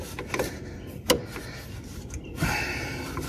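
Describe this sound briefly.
Clicks and clinks of a pliers-type oil filter wrench being set and gripped on a tractor's hydraulic oil filter, metal tapping on the filter can, as the stuck filter is worked at. Three short breaths of effort come later on.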